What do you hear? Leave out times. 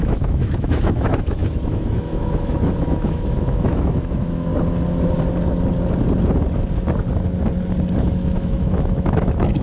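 Bass boat's outboard motor running steadily at speed with an even drone, under heavy wind rushing over the microphone.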